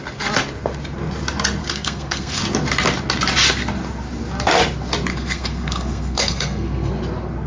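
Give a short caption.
Cardboard power-bank packaging being opened and its contents handled: an irregular string of light clicks and taps.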